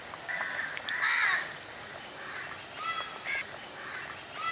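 A crow caws about a second in, followed by a few fainter, shorter calls.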